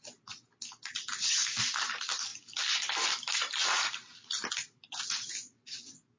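A 2019 Topps Stadium Club baseball card pack being torn open by hand, its wrapper crinkling and crackling in an irregular run of rustles for about six seconds.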